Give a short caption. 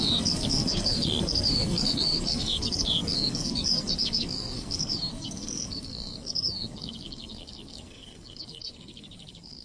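Eurasian skylark singing: a long, unbroken stream of fast, high chirps and whistled notes.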